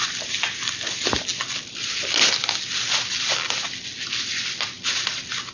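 Plastic bubble wrap crinkling and rustling as it is handled and pulled off by hand, with one sharper, louder crackle a little under two and a half seconds in.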